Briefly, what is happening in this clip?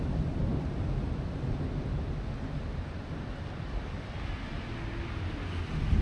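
Thunder rolling over heavy rain.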